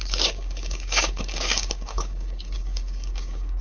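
A foil trading-card pack wrapper being torn open and crinkled, in a few short rips within the first two seconds, followed by quieter rustling.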